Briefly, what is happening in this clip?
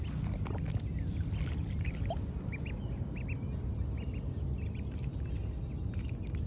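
Call duckling peeping over and over in short high chirps, at times in a quick run, over a low steady rumble.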